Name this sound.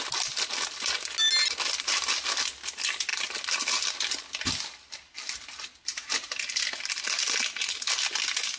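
candy wrapper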